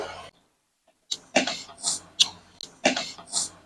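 A person coughing and clearing the throat: one burst at the start, then after about a second's pause a run of short, breathy coughs, about eight of them.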